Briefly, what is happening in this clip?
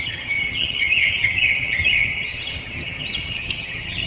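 Birds calling.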